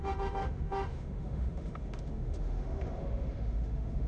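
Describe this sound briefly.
Car engine and road noise heard inside the cabin on a mountain climb.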